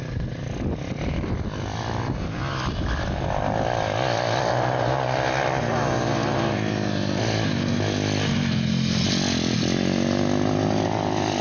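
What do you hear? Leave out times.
Motocross dirt bike engines revving hard and easing off, their pitch rising and falling as the bikes ride the track and take jumps.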